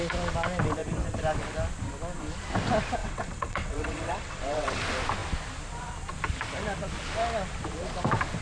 Sound effects > Human sounds and actions
250821 071557 PH fisherman removing fishnet from bangka
Fishermen removing fishnet from a Bangka. I made this recording in the morning, in Tacligan (near San Teodoro, Oriental Mindoro, Philippines), while fishermen were removing a fishnet (with some fishes inside) from their Bangka, which is a small wooden outrigger canoe. In the background, sea waves, cicadas, some birds, and sounds from the surroundings. Recorded in August 2025 with a Zoom H5studio (built-in XY microphones). Fade in/out applied in Audacity.
village, fisherman, people, fishnet, morning, fishermen, soundscape, men, voices, fish, atmosphere, Tacligan, birds, cicadas, children, fishing, Philippines, field-recording, boat, Bangka, sea, beach, fisher, waves, ambience